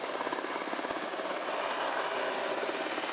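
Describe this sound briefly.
Westland Sea King helicopter in flight: its turbine engines and rotors make a loud, steady drone.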